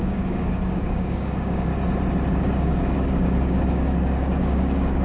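Heavy truck's diesel engine and tyre noise heard from the moving truck, a steady low drone at cruising speed.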